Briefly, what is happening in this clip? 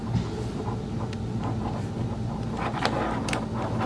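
Light clicks and taps of hands working a nylon strap and a metal bolt against a wooden shelf.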